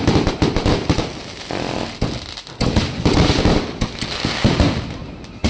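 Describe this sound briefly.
Aerial fireworks going off close overhead.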